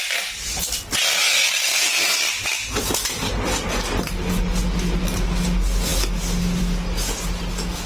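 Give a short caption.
Rustling, crinkling and scraping as the contents of a large cardboard box are pressed down and the box is taped shut with a packing-tape dispenser.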